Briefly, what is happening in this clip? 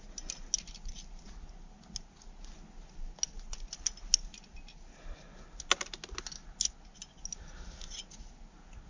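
Metal climbing hardware (carabiners and protection racked on a harness) jingling and clicking in quick, irregular taps.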